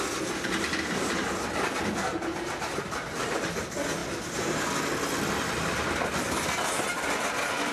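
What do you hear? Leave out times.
Railroad tank cars being shoved past at close range, their steel wheels rumbling and clicking over the rails and switch.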